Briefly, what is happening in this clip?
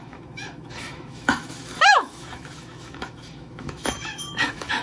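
Hyacinth macaw's beak clicking and scraping on the lid of a plastic peanut jar as it tries to open it.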